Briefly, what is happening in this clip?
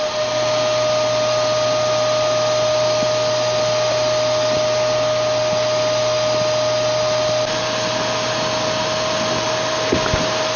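Electric motor of a PATIO tent trailer's powered lift, raising and unfolding the tent.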